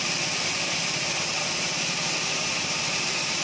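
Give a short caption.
Small petrol engine running steadily, driving a mini coffee huller, with a constant hum under a strong hiss.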